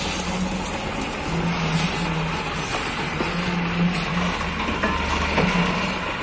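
Diesel engine of an Isuzu FVR lorry running steadily, with a couple of slightly louder moments about one and a half and three and a half seconds in.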